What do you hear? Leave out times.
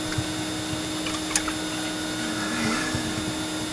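Steady hiss with a constant low hum, and a few faint clicks.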